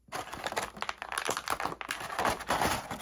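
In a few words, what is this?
plastic bag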